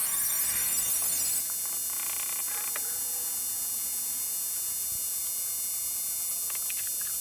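Steady electrical hum and hiss on the recording's sound track, with a faint short buzzy sound about one and a half to two and a half seconds in and a few faint clicks near the end.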